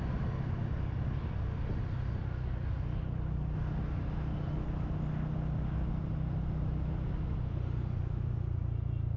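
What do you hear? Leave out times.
Motorcycle engine running at a steady, even speed while riding, with a constant rush of road and wind noise.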